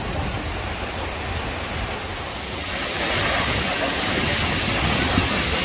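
Sea surf washing over a rocky shore, with wind buffeting the microphone as a low rumble. The hiss of the surf grows louder about three seconds in.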